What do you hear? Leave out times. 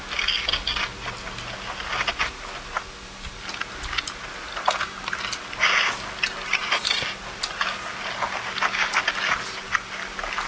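Two people chewing and biting into chicken and rice close to the microphone: a steady run of small wet mouth clicks and crackles, with a few louder bites.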